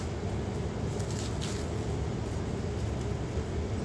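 Steady low background hum, with a few faint, brief crinkles of cling film as hands press it around a block of dough, one at the start and two about one and a half seconds in.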